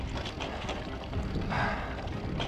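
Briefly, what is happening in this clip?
A mountain bike rolls fast over rough dirt singletrack: a steady rumble of tyres and trail noise, with frequent short rattles and knocks from the bike over bumps and wind buffeting the microphone.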